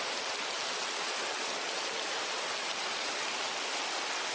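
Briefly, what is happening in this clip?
Heavy rain falling and a storm-swollen drainage ditch of muddy floodwater rushing past, together making a steady, unbroken noise.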